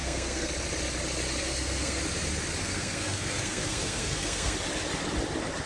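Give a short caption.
A car engine running steadily as the car moves slowly through shallow floodwater, with the wash of water around the tyres.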